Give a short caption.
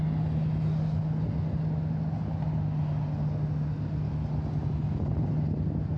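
A steady low machine hum that holds one pitch, under a constant rushing noise.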